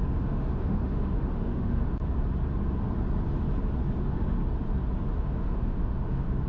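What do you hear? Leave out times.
Porsche 911's flat-six engine running at a steady cruise with continuous road and tyre noise. The engine note rises briefly a few times.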